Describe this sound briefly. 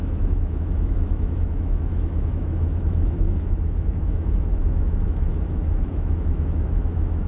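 Car driving in the rain: a steady low rumble of road and engine noise, with little hiss on top.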